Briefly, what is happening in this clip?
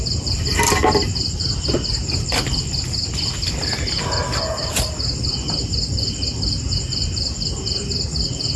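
Night insects, crickets among them, chirring steadily in a high, pulsing trill.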